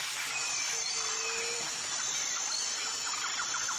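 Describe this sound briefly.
Bird and insect ambience: a steady high chirring of insects with rapid bird trills and short calls.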